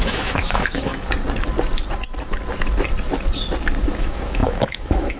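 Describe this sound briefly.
Close-miked eating: chewing and slurping sausages lifted dripping from a spicy broth, with many irregular sharp mouth clicks and smacks.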